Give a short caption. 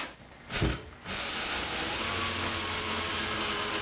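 Drill press running, with a Forstner bit boring large holes through plywood: a steady motor hum under cutting noise that swells and eases several times as hole after hole is bored. In the first part.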